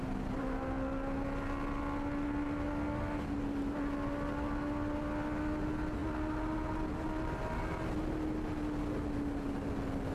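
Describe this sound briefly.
Inline-four superbike engine running on the move. Its note drifts slowly up and down with speed and steps abruptly a few times, as at gear changes, over a steady rush of road and wind noise.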